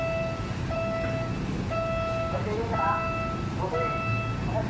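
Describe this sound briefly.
A PNR diesel commuter train approaching and pulling into a station.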